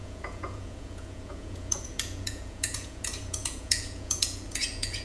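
Metal spoon scraping and clinking against a ceramic ramekin as thick chocolate chia-seed pudding is scooped and tipped into a second ramekin. A few light taps at first, then a quick run of scrapes and clinks from about one and a half seconds in.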